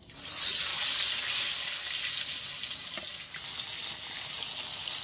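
Marinated fish pieces sizzling loudly in hot oil in a wok (kadai), just dropped in to fry. The hiss swells over the first half second and then holds steady.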